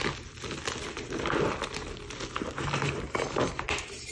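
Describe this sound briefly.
Homemade gym chalk blocks crushed by hand into loose powder: irregular crunching and crumbling with soft powdery squeaks.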